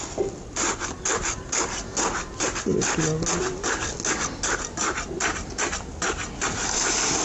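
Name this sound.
concrete work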